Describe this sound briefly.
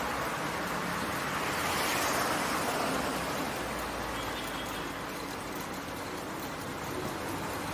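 Steady rushing noise of riding a bicycle along a city road: wind on the handlebar-mounted camera's microphone mixed with road traffic.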